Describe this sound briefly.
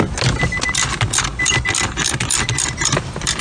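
Hand ratchet clicking in quick uneven runs as bolts are driven on an automatic shifter assembly.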